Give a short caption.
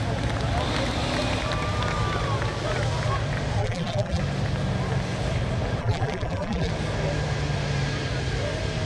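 A street stock race car's engine running steadily at low speed, cruising slowly on a victory lap.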